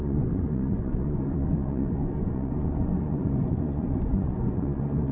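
Steady low rumble of road and wind noise from a moving car, stopping abruptly at the end.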